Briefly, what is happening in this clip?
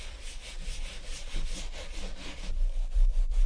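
Bristle brush scrubbing the rubber sole of a Gucci trainer with cleaning foam, in quick back-and-forth strokes.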